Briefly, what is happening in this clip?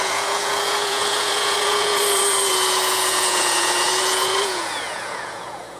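Festool Kapex sliding compound miter saw: a few light clicks.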